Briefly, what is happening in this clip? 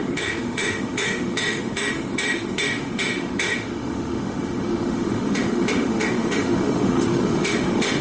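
A propane forge burner runs steadily throughout.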